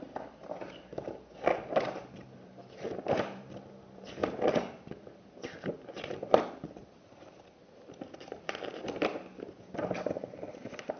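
Paper magazine pages being handled and turned, rustling in irregular bursts.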